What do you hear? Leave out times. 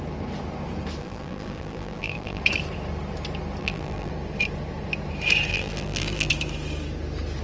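Steady low mechanical hum inside an air-conditioned sleeper coach.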